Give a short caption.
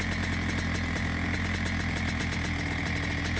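Rotax Max 125cc two-stroke single-cylinder kart engine idling steadily at about 2,500 rpm while the kart is stationary, heard from close on board.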